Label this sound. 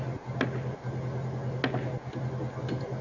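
ticking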